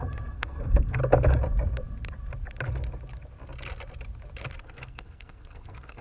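Scattered small knocks and clicks of gear being handled on a plastic fishing kayak, busiest in the first two seconds and thinning out after, over a low rumble.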